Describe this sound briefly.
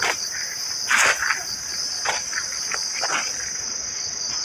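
A steady, high-pitched insect chorus trilling without a break, with irregular crunching footsteps on a dry, leaf-covered dirt path.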